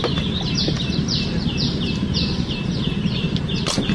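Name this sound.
bird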